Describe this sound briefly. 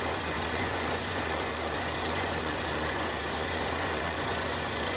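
Truck-mounted borewell drilling rig and its air compressor running steadily while drilling, a loud unbroken mechanical noise with a low hum and a steady high-pitched whine.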